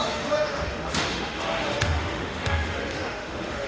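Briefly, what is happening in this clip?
Basketball game sound in a school gym: a ball bouncing on the hardwood floor, with players' and spectators' voices carrying through the hall and a few short high squeaks.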